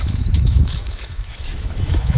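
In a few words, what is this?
wind noise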